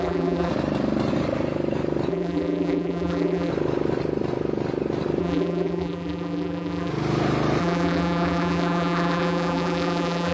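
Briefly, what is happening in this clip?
Craftsman riding lawn mower's engine running steadily as the mower drives across grass.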